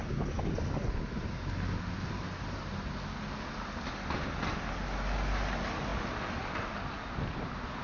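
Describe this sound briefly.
City street traffic: cars and a van driving past, heard through heavy wind buffeting on the microphone that makes an uneven low rumble.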